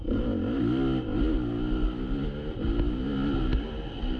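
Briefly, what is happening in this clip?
Motocross bike engine heard from onboard, revving up and dropping back several times as the rider accelerates out of bends and backs off. A steady low rumble runs underneath.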